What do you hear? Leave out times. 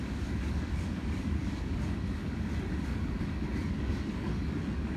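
Freight train cars rolling past.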